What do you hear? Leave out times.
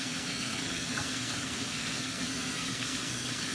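Mackerel frying in a covered wok, a steady sizzle, under the steady hum of a kitchen range-hood exhaust fan.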